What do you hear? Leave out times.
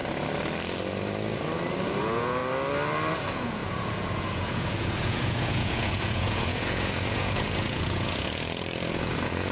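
Several sport quad bikes driving past one after another, their engines revving up in rising pitch sweeps as they accelerate away.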